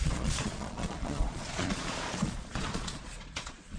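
Rummaging by hand through a cardboard box of toys and DVD cases: irregular rustling with scattered clicks and knocks of plastic and cardboard, over a low rumble.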